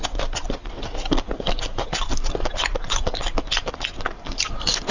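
Crunching bites and chewing of frozen ice pops, in quick, irregular crunches.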